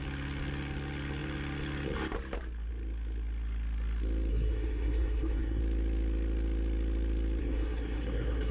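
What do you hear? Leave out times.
Mini John Cooper Works turbocharged four-cylinder heard at its tailpipes through a sports catalytic converter and JCW Pro exhaust, loud.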